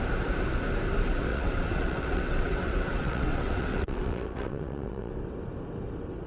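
Steady rumble of a train running. About four seconds in it changes abruptly to a quieter, duller rumble.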